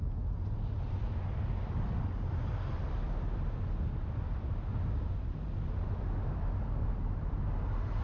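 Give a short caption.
Wind buffeting the microphone over the steady low rumble of a car driving along at road speed.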